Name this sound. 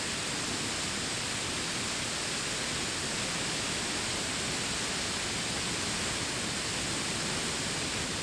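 waterfall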